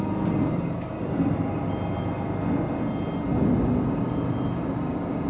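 Steady mechanical hum of a CNC hydraulic flange drilling machine running, a low drone with faint steady tones.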